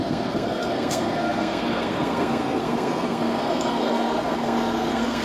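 Steady din of a huge crowd of pilgrims on the move, with a faint steady hum underneath.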